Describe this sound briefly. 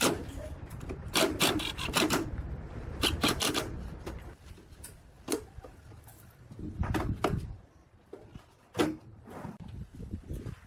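Plywood tabletop panels sliding and knocking on a steel square-tube folding table frame: a scraping rub broken by groups of sharp clacks and a few duller knocks.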